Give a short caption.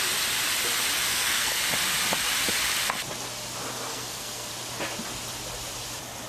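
Pork offal sizzling as it grills: a steady hiss with occasional sharp clicks and pops. The hiss abruptly gets louder and quieter several times.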